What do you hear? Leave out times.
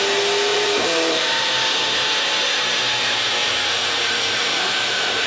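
Mercedes-Benz A45 AMG's turbocharged 2.0-litre four-cylinder, fitted with an Armytrix Valvetronic exhaust and a Shiftech tune, making a dyno pull.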